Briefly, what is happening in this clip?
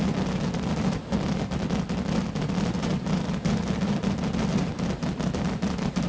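Massive firework barrage of exploding rockets (voladores), the bangs so close together that they merge into one steady, unbroken din with no pause.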